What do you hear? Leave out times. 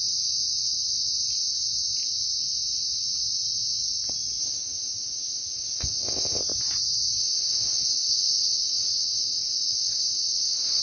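Steady, high-pitched chorus of insects chirring without a break.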